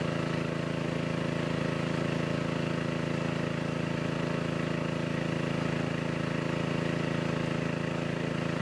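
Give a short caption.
Engine of a large-capacity water pump running steadily.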